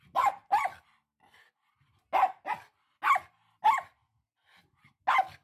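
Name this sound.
dog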